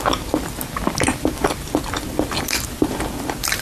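Close-miked eating sounds: chewing with wet mouth clicks and smacks, irregular sharp clicks several times a second, along with a spoon scooping in a plastic cup.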